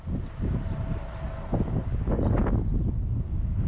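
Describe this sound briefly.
Wind buffeting the camera's microphone.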